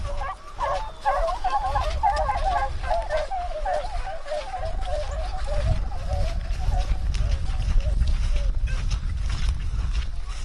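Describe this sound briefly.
A pack of beagles baying in full cry, many hound voices overlapping continuously, as they run a rabbit's track.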